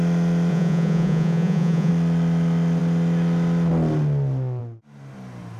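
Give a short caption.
A Scion FR-S's 2.0-litre flat-four engine running through its stock exhaust, heard from behind the car in short test clips with abrupt cuts between them. It is revved and held steady at 4,000 rpm.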